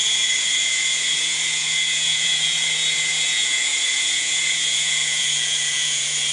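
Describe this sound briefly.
Small electric motors and coaxial rotors of an FY8008 3.5-channel RC toy helicopter running in flight: a steady high-pitched whine over a lower hum that shifts slightly in pitch now and then as the throttle changes.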